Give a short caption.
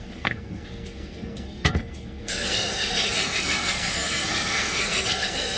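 Compressed air hissing from a pneumatic tool.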